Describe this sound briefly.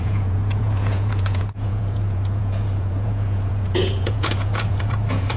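A single hammer blow on a steel number stamp, marking a Chevy 350 connecting-rod cap, with a brief metallic ring.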